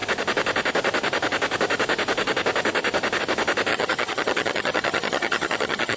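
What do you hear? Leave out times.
Ghost-hunting spirit box sweeping through radio stations.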